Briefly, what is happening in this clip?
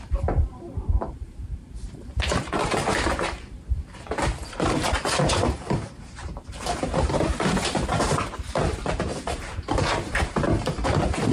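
Kittens scampering, pouncing and wrestling on the fabric floor of a pop-up playpen: an irregular patter of soft thumps, paw scuffs and claw scratching.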